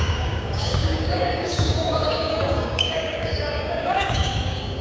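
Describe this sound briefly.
A basketball bouncing on a hardwood gym floor with repeated thuds, among indistinct voices of players and spectators, echoing in a large gym.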